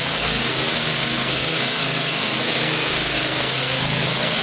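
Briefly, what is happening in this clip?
Petrol-engined power trowel running steadily as it floats wet floor screed, a constant engine drone with a hiss over it.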